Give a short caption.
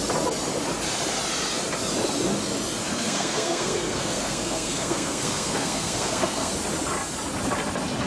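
Metre-gauge steam train hauled by a compound 2-4-6-0 Mallet tank locomotive, moving slowly.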